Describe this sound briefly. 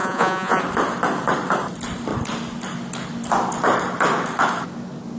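Table tennis ball bouncing on the table and being struck by the bat during serves: groups of sharp, quick ticks.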